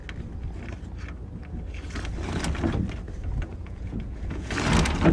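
Sail slides clicking and sliding as they are fed by hand onto a wooden boom, with the sailcloth rustling loudest in two bursts, about two seconds in and again near the end. A steady low wind rumble on the microphone lies underneath.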